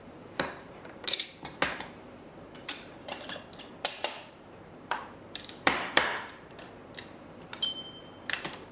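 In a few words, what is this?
coffee grinder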